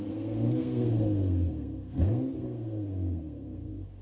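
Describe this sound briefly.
Honda Accord V6 engine revved in place through its exhaust, blipped several times with quick sharp stabs and a couple of slower, longer rises, settling back toward idle between them.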